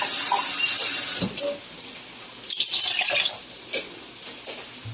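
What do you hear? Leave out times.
Kitchen faucet running, filling an empty 10-ounce soup can with water.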